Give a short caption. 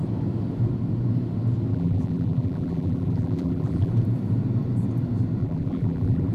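Steady cabin noise of an Airbus A330-200 in descent, heard at a window seat over the wing: a constant low drone of engines and airflow.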